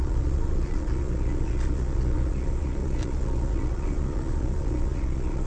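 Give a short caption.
Steady low background rumble.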